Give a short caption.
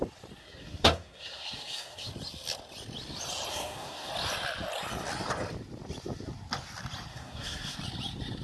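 Traxxas Slash 4x4 electric RC truck driving and jumping on concrete: motor whine and tyre noise, with sharp knocks as it lands.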